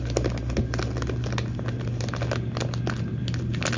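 Clear plastic crinkling and clicking in the fingers, with many small irregular crackles, as small plastic ring sizers are handled and bent.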